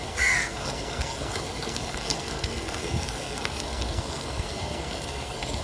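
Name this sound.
crow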